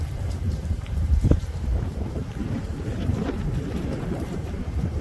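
Wind buffeting the microphone outdoors, an uneven low rumble with no clear rhythm.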